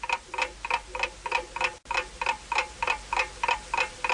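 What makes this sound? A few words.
clock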